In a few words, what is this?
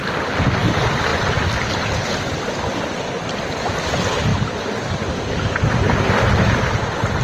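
surf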